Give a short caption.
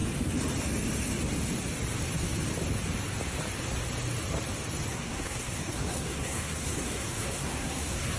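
Heavy rain pouring steadily.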